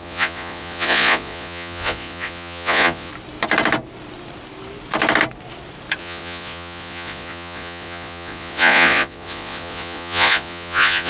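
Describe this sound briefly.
Wooden mallet knocking on a wooden window frame.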